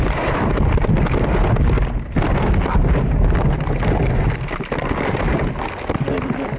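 Car crash from inside the cabin as the car is struck by a truck: a long, loud stretch of crashing, scraping and rattling, with a dense patter of flying glass and debris, that dies away at the very end.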